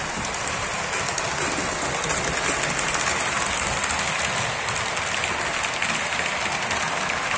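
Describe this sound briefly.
HO-scale model trains running on the layout's track.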